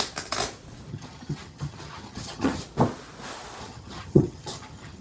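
A rolled foam yoga mat being handled: its strap is undone with a quick run of scraping noises, then the mat is unrolled onto carpet with several soft thumps and scuffs, the loudest about three-quarters of the way through.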